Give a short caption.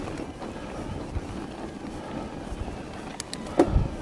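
Electric mountain bike ridden over a rocky trail: steady wind and tyre noise.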